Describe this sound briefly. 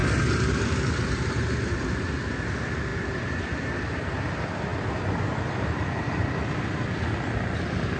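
City street traffic: vehicles running by at a steady low level.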